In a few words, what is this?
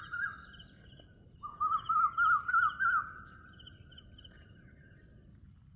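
bird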